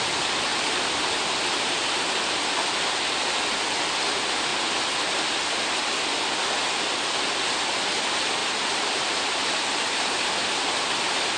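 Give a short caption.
Steady rain shower falling at night, an even hiss that holds level throughout.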